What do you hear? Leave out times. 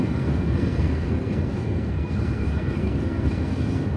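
Freight cars rolling past close by: a steady heavy rumble of steel wheels on rail.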